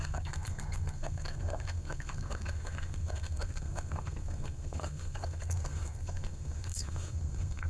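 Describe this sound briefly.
Close-up chewing of Korean braised chicken (jjimdak) and braised quail eggs, with many small sharp mouth clicks, over a steady low hum.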